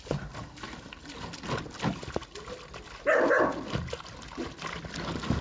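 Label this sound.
dog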